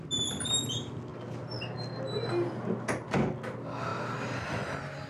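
A wooden door opening: the latch clicks, then a short high squeak as it swings. About three seconds in, it shuts with a loud knock.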